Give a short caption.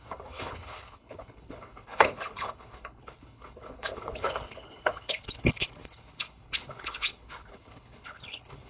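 Scattered metal clinks and knocks from a Honda PCX scooter's front axle bolt, wheel spacer and wheel hub being handled as the front wheel is taken off the fork.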